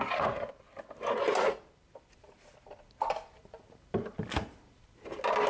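Hard plastic vacuum parts and a plastic wall-mount rack being handled on a wooden workbench: about five short, irregular bursts of clunks, scrapes and clicks, the loudest near the end.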